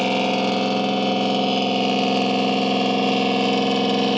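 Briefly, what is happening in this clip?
River passenger boat's engine running steadily under way.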